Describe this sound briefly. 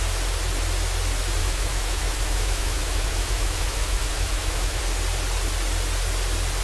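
Loud, steady hiss like static noise, even and unchanging, with no other sound standing out.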